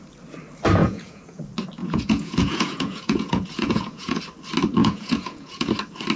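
A plastic spoon stirring hot instant coffee in a thick plastic cup, making quick clicks and scrapes against the cup wall, a few a second, starting about one and a half seconds in. Just before that, a single knock about half a second in as the metal kettle is set down.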